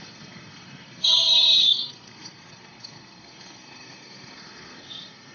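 Street traffic with a vehicle horn blaring once for under a second about a second in, the loudest sound here, and a short faint horn beep near the end.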